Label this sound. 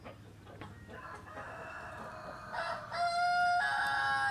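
rooster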